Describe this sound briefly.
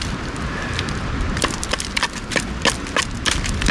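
A knife chopping into a wooden stake to shape it.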